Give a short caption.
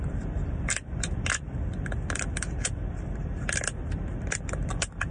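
Thin clear plastic blister tray crinkling and clicking as fingers press and bend it: a string of sharp, irregular crackles. Under it, the steady low rumble of the car inside the cabin.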